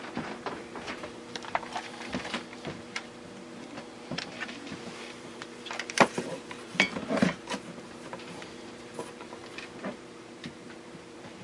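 Scattered clicks, taps and light rattles of test leads and equipment being handled on a bench. The sharpest click comes about five and a half seconds in and a small cluster follows, over a faint steady electrical hum.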